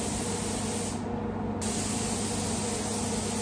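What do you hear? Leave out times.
Gravity-feed spray gun hissing steadily as it sprays clear-coat lacquer onto a car bonnet, over a steady low hum.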